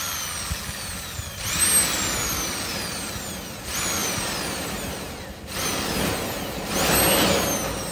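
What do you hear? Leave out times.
Handheld power drill driving screws into corrugated metal roof sheeting. The motor revs up and down in repeated bursts, its pitch rising and falling with each one.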